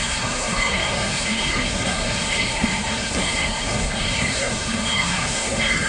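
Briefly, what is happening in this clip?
Narrow-gauge steam locomotive No. 40 hissing steam as it stands ready to depart.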